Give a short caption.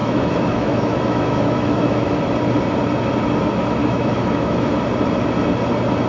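Steady machine hum with hiss and no speech.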